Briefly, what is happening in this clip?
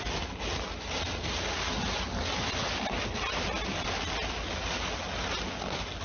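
Thin plastic packaging bag crinkling and rustling as hands pull it off and unwrap a wall fan's motor unit, a continuous, uneven crackle.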